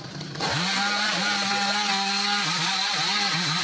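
Chainsaw engine revved up about a second in and held at high speed. Past the middle its pitch dips and recovers about three times a second as the chain works into a tree branch.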